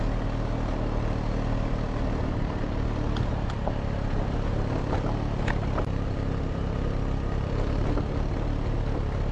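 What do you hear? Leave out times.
Steady low rumble of wind on the microphone while riding fast on a gravel road, with tyre crunch and bike rattle and scattered small clicks and knocks from the stones.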